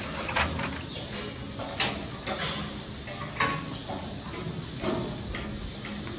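Scattered sharp metallic clanks and knocks over a steady background noise, with three louder ones well over a second apart.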